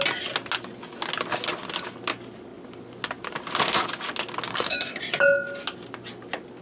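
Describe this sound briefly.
Plastic vacuum-sealer bag crinkling and rustling, with scraping and clinking against a ceramic bowl, as marinade and red onion slices are put into the bag.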